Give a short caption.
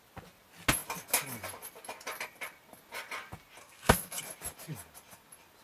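Punches and kicks landing on a hanging heavy punching bag.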